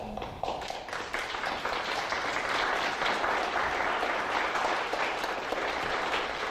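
Congregation applauding, many hands clapping: scattered claps at first that fill into steady applause within about a second and a half, easing off near the end.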